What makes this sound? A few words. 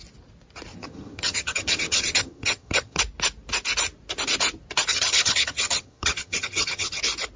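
nail file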